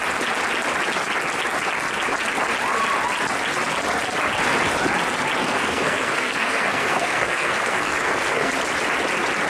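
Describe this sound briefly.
Large audience applauding steadily in an ovation, with a few shouts rising over the clapping.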